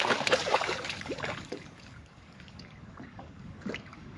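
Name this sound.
fish splashing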